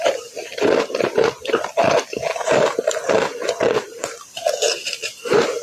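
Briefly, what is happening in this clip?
Close-up biting and chewing of powdery frozen matcha ice: a dense run of quick, soft crunches.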